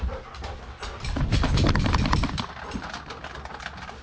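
Quick taps and thuds of a dog's paws as it moves, picked up by a camera strapped to the dog. The loudest part is a stretch of rumbling about one and a half seconds in, which lasts a little over a second before the sound settles to a low hum.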